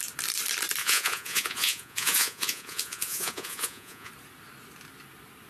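Clear plastic sticker packet crinkling and crackling as it is torn open and the sheets of PET dot stickers are pulled out. The crinkling stops about three and a half seconds in.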